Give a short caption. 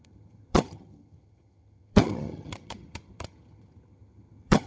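Consumer aerial firework cake firing shot after shot.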